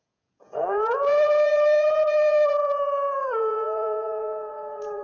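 A wolf howling: one long howl that starts about half a second in, rises, holds a steady pitch, then drops to a lower pitch about three seconds later and tails off slightly.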